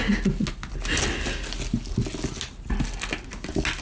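Paper and plastic album packaging crinkling and rustling as it is handled and opened, in irregular crackles, after a short laugh at the start.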